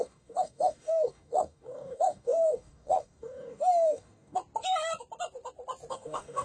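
A man imitating animal calls with his voice: a quick series of about ten short, arched calls, then a fast chattering run, and near the end a long rising call like a rooster's crow.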